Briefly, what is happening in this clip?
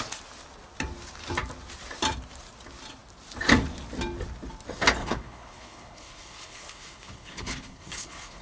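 Heavy metal clunks and scrapes as a KamAZ wheel hub and brake drum, its bearings freshly greased, is lifted and slid onto the axle spindle.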